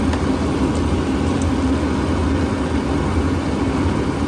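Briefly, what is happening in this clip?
Vegetables stir-frying in a hot wok: a steady sizzle over a constant low rumble.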